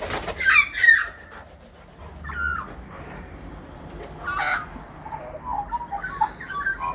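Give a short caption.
Australian magpies calling.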